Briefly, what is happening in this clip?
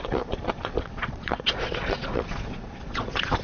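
Eating spicy chicken feet: irregular sharp crunching bites and chewing throughout.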